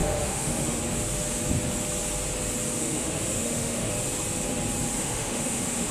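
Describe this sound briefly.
Steady running hum of an LED pick-and-place machine.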